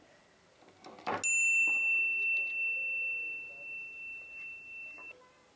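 A single sharp strike about a second in, followed by one clear, high, bell-like ring that slowly fades and cuts off suddenly about four seconds later.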